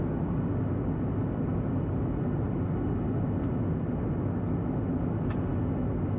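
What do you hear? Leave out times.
Steady cabin noise inside a Boeing 737-800 in flight: the even drone of its CFM56-7B jet engines and the rush of air past the fuselage, with a low hum running through it.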